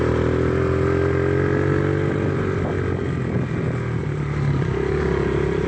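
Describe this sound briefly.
Small Yamaha youth dirt bike engine running, its pitch rising and falling as the throttle opens and closes.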